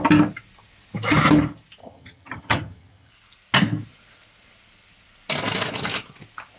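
Kitchen clatter as a frying pan is lifted off a gas stove's metal grate: several separate knocks and clanks of pan and utensils, the loudest right at the start, then a short hiss about five and a half seconds in.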